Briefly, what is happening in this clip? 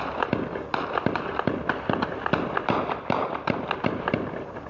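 Heavy gunfire starting abruptly.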